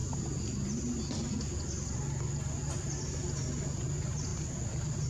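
Forest insect chorus: a steady, high-pitched buzz over a low background rumble, with a single short click just over a second in.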